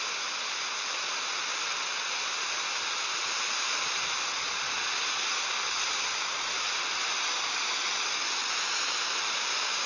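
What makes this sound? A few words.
fountain firework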